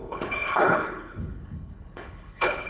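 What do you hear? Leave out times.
Iron weight plates being slid and knocked onto a barbell sleeve: a series of about seven sharp metallic clinks, each with a brief ring.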